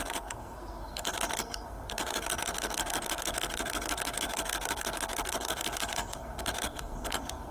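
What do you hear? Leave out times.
Canon 80D DSLR shutter firing.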